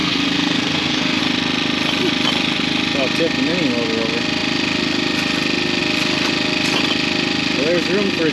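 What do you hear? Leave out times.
Engine of a compact Bobcat machine running steadily at a constant speed while it holds a load on its pallet forks.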